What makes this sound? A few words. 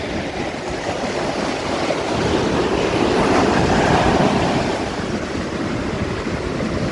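ocean waves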